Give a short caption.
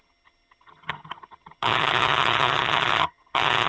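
Airsoft gun fired very close on full auto in three bursts.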